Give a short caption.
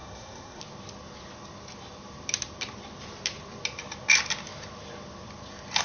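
Small scattered clicks and taps of a screwdriver working the screws that hold an SSD's metal bracket in a laptop's drive bay.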